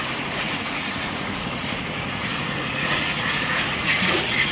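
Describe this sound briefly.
Steam locomotive of the Southern Railway Battle of Britain class, a three-cylinder Bulleid Light Pacific, on the move, with loud steam hiss and rapid exhaust beats.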